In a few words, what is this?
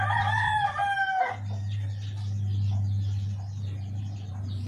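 rooster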